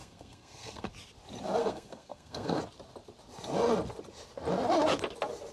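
A man grunting with effort, repeated short strained grunts about a second apart, loudest near the end, as he heaves on a rope through a pulley to haul a scooter up a ramp.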